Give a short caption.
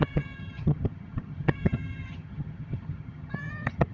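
Five-month-old kitten making a string of short chirping meows, some trilled, directed up at dangling fan pull cords.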